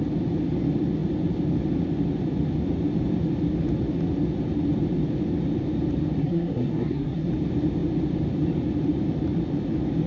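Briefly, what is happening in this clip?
Steady low roar of a jet airliner's cabin in flight: engine and airflow noise heard from inside by a window seat.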